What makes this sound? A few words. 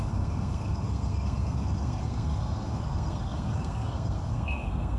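duck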